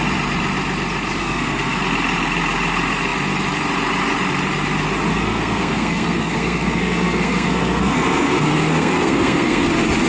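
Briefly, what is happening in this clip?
Diesel engine of a heavy truck-mounted borewell drilling rig running as the truck drives and manoeuvres into position.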